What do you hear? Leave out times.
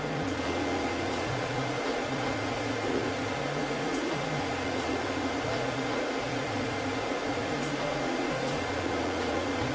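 A DUZ standing pet dryer blows air through its flexible hose onto a dog's coat.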